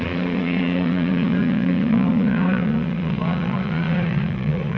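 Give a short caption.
Two drag cars launching and accelerating hard down the strip, engine pitch climbing and dropping back at each gear change.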